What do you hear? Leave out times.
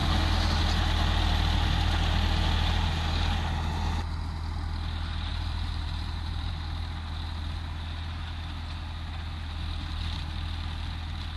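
Sonalika DI 745 III tractor's diesel engine running steadily under load, driving a Shaktiman rotavator whose blades churn through soil and crop stubble.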